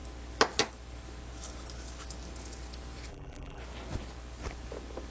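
Two sharp clicks about a fifth of a second apart, then a few faint ticks, from tweezers and thin wire being handled on a cutting mat. A steady low hum runs underneath.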